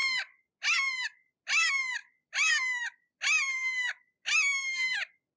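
Red-shouldered hawk calling: six calls in a steady series, about one a second, each dropping in pitch at its end.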